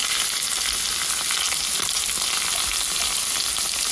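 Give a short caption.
Takoyaki batter frying in hot oil in the wells of a takoyaki pan.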